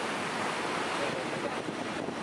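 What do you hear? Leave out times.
Steady rushing noise of a vehicle travelling through a flooded street, with the wet road and water under the wheels and air rushing past.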